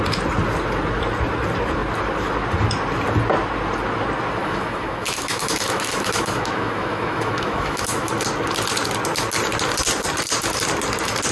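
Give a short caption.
Plastic snack wrapper of a Jack n Jill Dewberry cookie packet crinkling and rustling as it is handled and pulled open.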